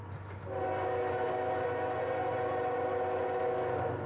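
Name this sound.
train horn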